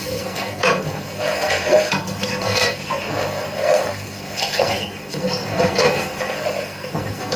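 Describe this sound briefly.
Metal spoon scraping and clinking against an aluminium pot as minced meat is stirred while it browns.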